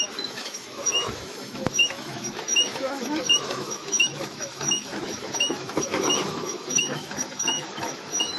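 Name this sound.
hand auger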